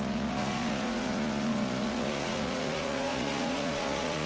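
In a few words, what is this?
tractor engine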